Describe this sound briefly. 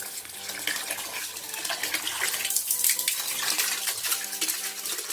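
Water from a Rosston SP-2600 submersible aquarium pump gushing out of its corrugated outlet hose, splashing onto tiles and into a basin of water.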